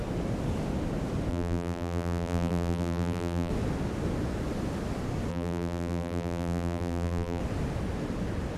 Benicasim, Castellón, España - Voramar
Voramar, Rode nt-5 (Omni) + Mixpre + Tascam Dr-680, With Jercklin "Disk" DIY